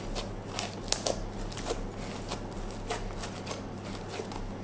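Sticky homemade slime with plastic fake snow mixed in being kneaded and pressed by hand, giving irregular soft crackles and squishes.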